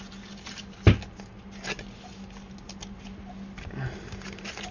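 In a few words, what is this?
foil wrapper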